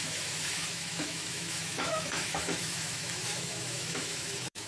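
Rice with paneer and masala sizzling gently in a pan on a gas flame while being stirred and turned with a silicone spatula, with a few scraping strokes about two seconds in.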